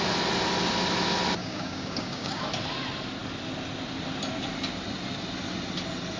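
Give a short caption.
Heavy diesel engine of a truck-mounted crane running steadily, with a constant low hum.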